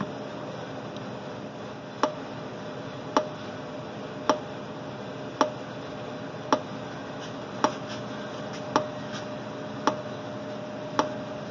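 Dyna Charge 909 solid-state electric fence charger pulsing, a sharp click about once a second, each click one pulse of the charger.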